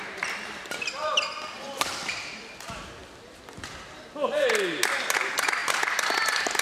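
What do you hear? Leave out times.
Badminton play in a large sports hall: sharp racket strikes on the shuttlecock and players' shoes squeaking and tapping on the court floor, over voices and shouts echoing around the hall.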